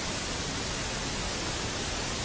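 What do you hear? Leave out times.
Analog television static hiss.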